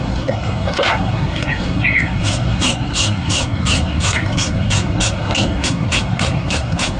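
Hands sloshing a raw pork leg in a basin of water with a few small splashes, then a knife scraping the pork skin in quick, even strokes, about three and a half a second.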